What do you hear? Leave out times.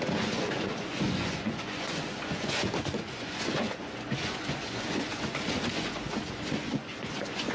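Rummaging through trash in a dumpster: plastic bags crinkling and cardboard boxes being shifted and knocked about.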